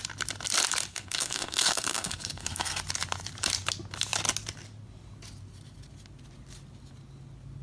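Foil wrapper of a Topps baseball card pack being torn open and crinkled in the hands, an uneven crackling that stops about halfway through, followed by a few faint clicks as the cards are handled.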